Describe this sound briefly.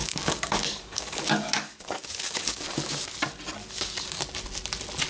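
Bubble wrap crinkling and rustling as a package is unwrapped by hand, in irregular bursts of crackle with a few sharper clicks.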